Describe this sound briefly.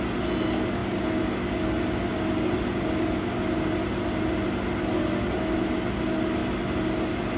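100W CO2 laser cutter running as it cuts MDF: a steady machine hum and hiss with several held low tones, and a few faint short high chirps as the head moves.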